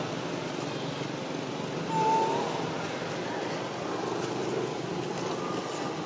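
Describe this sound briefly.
Steady outdoor background noise like distant traffic.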